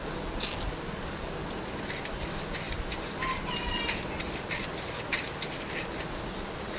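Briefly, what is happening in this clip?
A spoon stirring inside a small plastic cup of water, making a string of light, irregular clicks and taps against the cup.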